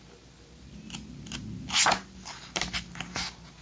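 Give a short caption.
Paperback book pages being flipped through by hand, faint paper ticks as pages fall.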